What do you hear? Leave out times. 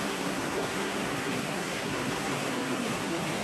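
Waterfall: a steady, loud rush of water pouring down over rock.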